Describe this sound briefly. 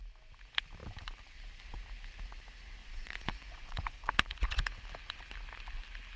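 Heavy rain falling steadily, with irregular sharp taps of drops landing close to the microphone.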